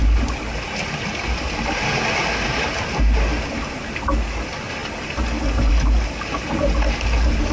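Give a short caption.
Open-sea ambience aboard a small outrigger fishing boat: gusty wind buffeting the microphone over a steady wash of water.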